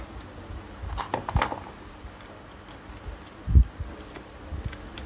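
Small plastic clicks and taps as the parts of a plastic toy's head are handled and the mouth piece is pried off, with one dull thump about three and a half seconds in.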